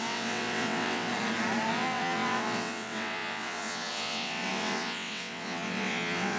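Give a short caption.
Several vintage snowmobiles racing at once, their two-stroke engines revving together with pitches rising and falling over one another.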